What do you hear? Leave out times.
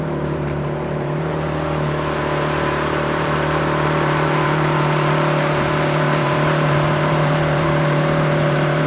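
A small outboard motor drives the boat, running steadily under a rushing noise of water and wind.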